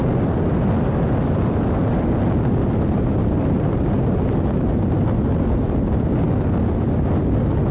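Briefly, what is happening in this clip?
Caterham 420R's four-cylinder engine running hard with heavy wind noise on the microphone.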